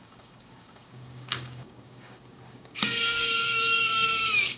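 Small electric precision screwdriver's motor whining for about two seconds as it drives a screw into the radio's case, dipping slightly in pitch just before it stops. A single click comes a little earlier.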